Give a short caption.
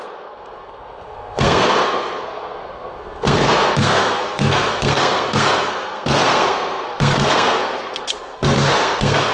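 Pistol gunfire at an indoor range.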